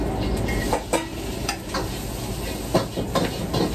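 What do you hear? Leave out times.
Stir-frying in a wok on a commercial gas wok burner: food sizzling over the burner's steady rumble, with a metal utensil scraping and knocking against the wok.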